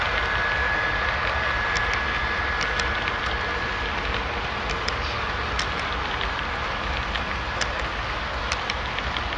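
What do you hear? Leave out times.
HO scale model freight train running past on the layout track.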